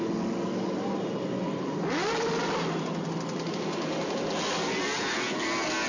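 A pack of motorcycles, sport bikes and dirt bikes, riding past with engines revving. One bike revs up sharply about one and a half seconds in, and another loud, rapid-firing rev comes near the end.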